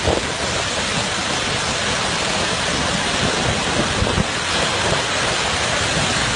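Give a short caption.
Waterfall pouring and splashing across the road onto a vehicle driving through it.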